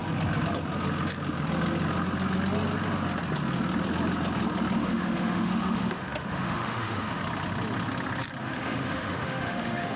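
Nissan Patrol 4x4's engine running steadily at low revs as the vehicle crawls through deep mud ruts. The engine note changes abruptly a little past halfway.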